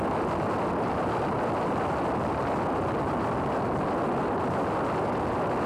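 Steady wind rush and road noise on the camera microphone of a motorcycle riding at highway speed, with no clear engine tone standing out.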